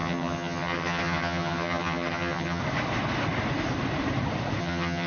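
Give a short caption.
Third-rail electric multiple unit running over pointwork.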